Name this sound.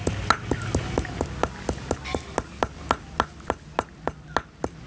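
mortar and pestle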